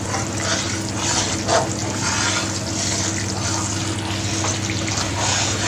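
Wheat flour roasting in hot ghee in a kadhai, bubbling and popping while a perforated ladle stirs and scrapes through it, over a low steady hum. The flour is being roasted toward light brown for gond laddu.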